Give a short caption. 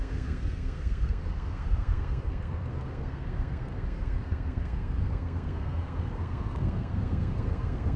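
Street traffic: a steady low rumble of passing cars and their engines.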